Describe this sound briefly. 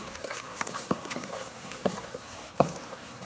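Wooden spatula stirring wet rice flour into thick sugar syrup in a steel pot.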